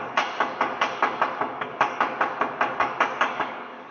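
Ball-peen hammer tapping a small metal pin held in a bench vise, about five light blows a second for some three seconds, then one harder blow near the end: the pin's end is being peened to flare it so it grips and won't spin.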